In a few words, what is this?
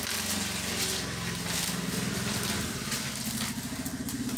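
engine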